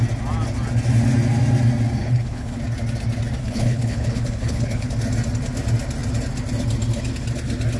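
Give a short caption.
A car engine idling steadily.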